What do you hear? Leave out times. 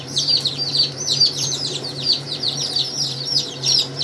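A crowd of newly hatched chicks peeping nonstop, many quick high chirps overlapping, over a steady low hum.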